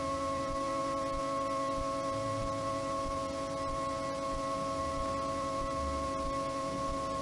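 A soft sustained orchestral note held steadily, one unchanging pitched tone with its overtones.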